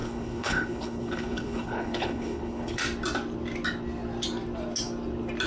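Metal cutlery clinking and scraping against plates as people eat, in scattered sharp clicks with the loudest about two and a half seconds in, over a steady low hum.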